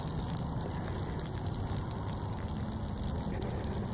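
Low, steady outdoor background noise with no distinct source, and one faint tap a little past three and a half seconds in.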